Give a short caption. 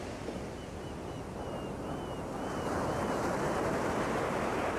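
Atlantic Ocean surf breaking on a sandy beach: waves crash and wash up the shore in slow swells.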